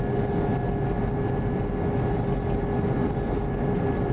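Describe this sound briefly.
TR95 combine harvester running steadily while combining wheat: a constant engine and machinery drone with several unchanging whining tones over it.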